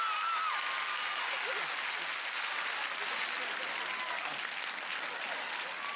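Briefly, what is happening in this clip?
Studio audience applauding and cheering a winning guess, slowly dying down.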